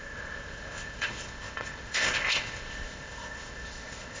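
Upright bicycle rattling and clattering as it is wheeled and mounted: a short knock about a second in, then a louder burst of rattles around two seconds in.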